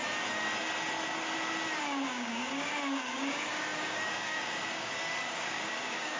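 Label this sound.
mixer grinder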